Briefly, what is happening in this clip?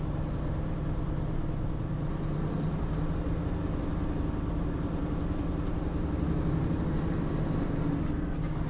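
Heavy tanker truck's diesel engine running with steady road rumble, heard from inside the cab while driving.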